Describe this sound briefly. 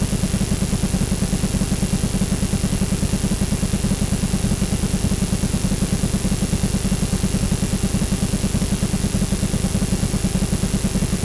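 Steady static from a blank stretch of videotape playing back: a low buzzing hum under an even hiss, with a thin high-pitched whine above.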